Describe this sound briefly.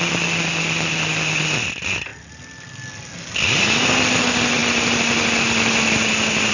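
Cole carbon rear hub's freehub ratchet buzzing loudly as the mountain bike's rear wheel freewheels, its pitch slowly falling as the wheel slows.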